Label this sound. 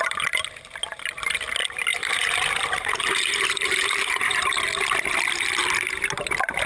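underwater water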